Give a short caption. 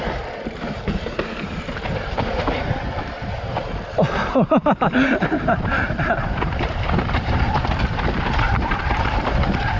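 Mountain bike riding down a steep dirt trail: wind rumbling on the microphone over the steady noise of tyres on dirt, with irregular knocks and rattles from the bike over bumps.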